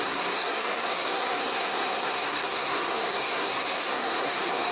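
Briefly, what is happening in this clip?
Engine of a ride-on pesticide sprayer running loud and steady at constant speed while the machine sprays, with a steady high whine over the drone.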